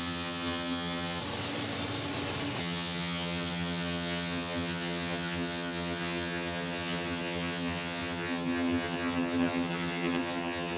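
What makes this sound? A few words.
freight train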